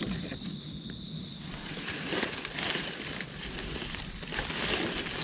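Dry forest leaf litter rustling and crackling in irregular bursts, with a thin steady high insect drone that stops about one and a half seconds in.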